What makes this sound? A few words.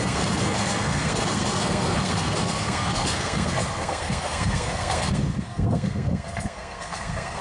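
train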